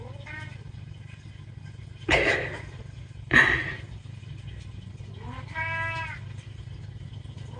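An elderly domestic cat meowing and grumbling for attention, with a faint rising call near the start and a clearer, drawn-out meow about five and a half seconds in. Two short, louder harsh sounds come about two and a half and nearly three and a half seconds in, over a low steady hum.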